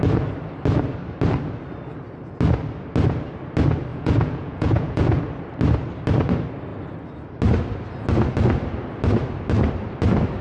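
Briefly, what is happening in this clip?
Daytime fireworks display.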